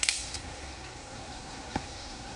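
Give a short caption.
Small axe chopping a branch held against the forest floor.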